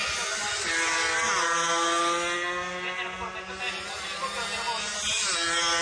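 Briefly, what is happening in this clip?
Racing motorcycle engines revving hard as several bikes come through the corner one after another.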